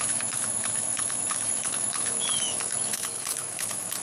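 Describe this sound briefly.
A gaited mare mule's hooves clip-clopping on a paved road in a quick, even rhythm of her four-beat gait.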